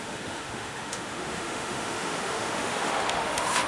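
Steady rushing noise of wind and road around a Chevrolet Suburban, growing slowly louder, with a few faint clicks near the end.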